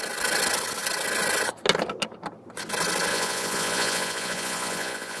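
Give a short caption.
Hand file scraping in repeated strokes across the steel of a billhook blade, sharpening its edge.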